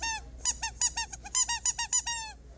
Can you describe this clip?
Sound effects > Objects / House appliances
Squishing dog toy.